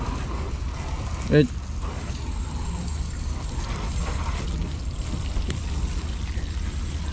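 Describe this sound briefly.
Water from a garden hose spraying and splashing onto a boat, a steady hiss of running water.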